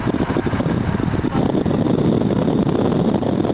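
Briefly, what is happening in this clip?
A car driving along a road: steady road and engine noise heard from inside the moving car, with a rumbling flutter.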